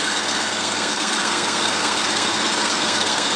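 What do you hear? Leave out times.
Hino K13CT straight-six turbo diesel idling steadily on its test run after an overhaul with new main and connecting-rod bearings.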